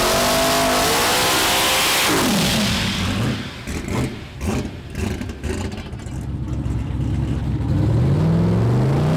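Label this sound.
race car engine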